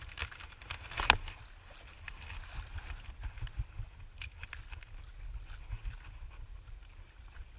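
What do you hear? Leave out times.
Wind buffeting the microphone in a steady low rumble, with water lapping against a small wooden outrigger boat's hull on a swell.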